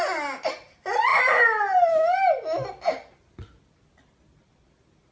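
A toddler crying: two long wails that waver and slide down in pitch, the crying stopping about two and a half seconds in.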